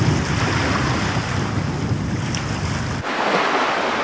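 Wind rumbling on the microphone, then, after an abrupt change about three seconds in, small waves washing over a rocky shoreline.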